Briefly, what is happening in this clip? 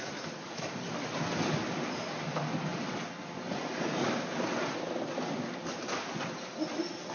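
A hydraulic grab crushing and tearing apart a small boat's thin hull: continuous crunching, cracking and scraping, with many sharp cracks throughout.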